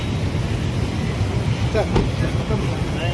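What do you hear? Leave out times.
Street traffic noise: a steady low rumble of passing vehicles.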